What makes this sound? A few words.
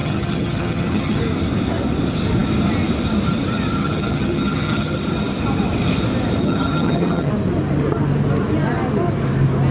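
tram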